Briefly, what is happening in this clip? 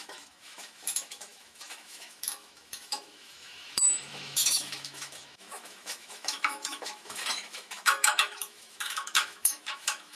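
An end mill on a homemade Bridgeport-style milling machine cuts into a round metal part with a loud, steady, high-pitched squeal.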